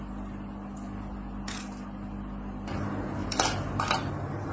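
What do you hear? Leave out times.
A pufferfish crunching small shells in an aquarium.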